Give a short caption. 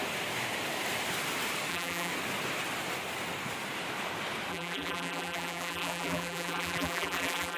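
Windy rainstorm.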